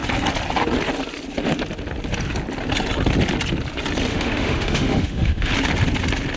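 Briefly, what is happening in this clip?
Mountain bike riding downhill over a dirt and rock trail: tyres rolling and crunching over the ground, with the bike rattling and knocking over bumps, and wind buffeting the microphone.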